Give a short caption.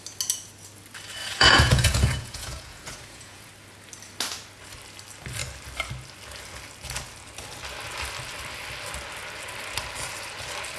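Fried chicken pieces sizzling in a pan of bubbling garlic sauce as they are turned and coated.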